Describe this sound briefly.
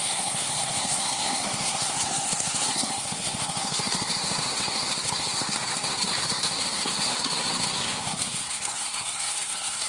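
Motorised rice threshing machine running steadily, its small engine and spinning threshing drum making a continuous mechanical noise with a steady hum.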